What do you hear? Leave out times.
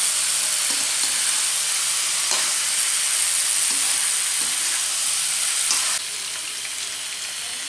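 Pork and potatoes sizzling as they fry in an aluminium wok, stirred and scraped with a spatula.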